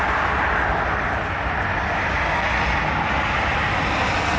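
Steady outdoor background rumble and hiss with a heavy low end and no distinct events, the kind of sound distant engine noise or wind on the microphone makes.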